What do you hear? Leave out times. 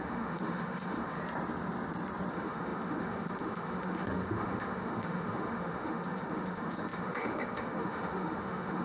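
Scattered clicks and clinks of small metal parts and tools being handled.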